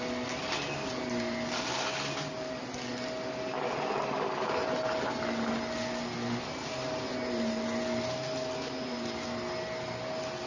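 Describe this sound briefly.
Shark Navigator upright vacuum running over a carpet rug, its motor humming steadily.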